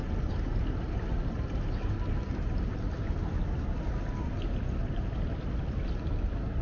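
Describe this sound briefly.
Steady rush of running water, with faint light ticks scattered through it.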